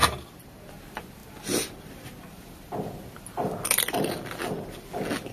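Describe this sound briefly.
Close-miked eating of pani puri.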